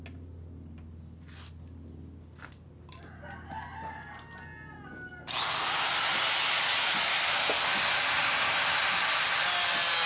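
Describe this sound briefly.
Electric angle grinder cutting.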